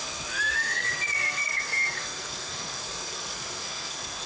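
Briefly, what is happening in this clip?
Red-tailed laughingthrush singing.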